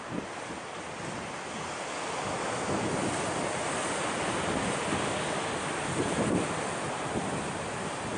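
Surf breaking on a rocky boulder shore, a steady wash that swells through the middle. Wind buffets the microphone in brief low gusts.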